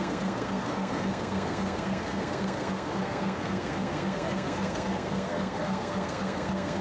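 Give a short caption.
A boat engine running steadily, with an even, rapid throb that never changes speed.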